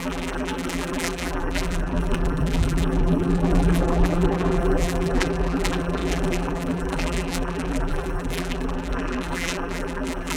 Dinant, Belgium - Charlemagne bridge
Inside the Charlemagne bridge, sound of the water collected in strange curved tubes. Water is flowing irregularly.